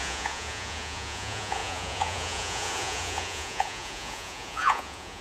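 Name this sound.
dog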